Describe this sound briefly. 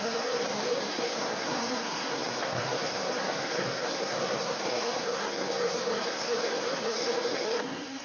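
New wet-and-dry vacuum cleaner switched on.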